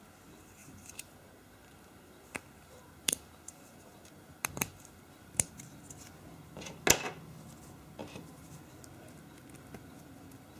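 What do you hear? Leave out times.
LEGO Technic plastic parts being handled and clicked together: scattered sharp clicks as pins and an axle are pushed into a liftarm.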